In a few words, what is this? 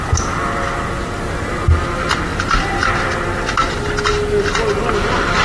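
airsoft gun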